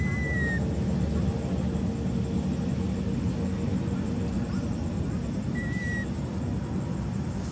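Infant long-tailed macaque giving two short, high coo calls, each falling slightly in pitch, about five seconds apart, over a steady background hiss.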